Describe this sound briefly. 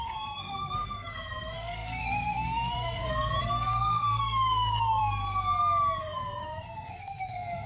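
Police motorcycle siren wailing, slowly rising and falling.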